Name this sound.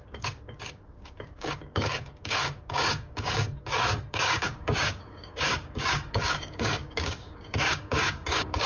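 knife on toast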